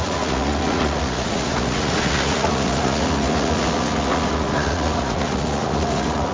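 Acura MDX's V6 engine running under throttle while its tyres churn through sleet and slush as it spins a donut, heard from inside the cabin: a steady low rumble with a faint engine note and a hiss of tyre and road noise over it.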